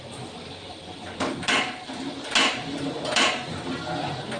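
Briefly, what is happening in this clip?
A cooking utensil knocking against a steel cooking pot.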